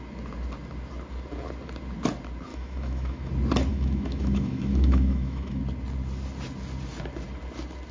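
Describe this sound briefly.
Cardboard headphone box and packaging handled by hand.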